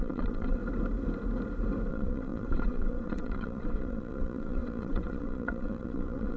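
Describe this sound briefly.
Steady riding noise of an eBike rolling along a tarmac towpath, heard from a bike-mounted camera: tyre rumble and rattle with a steady hum, and a few small knocks from bumps in the path.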